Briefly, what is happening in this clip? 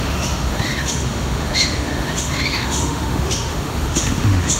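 Birds chirping faintly.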